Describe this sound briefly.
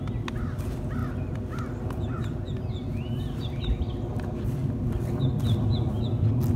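Birds chirping.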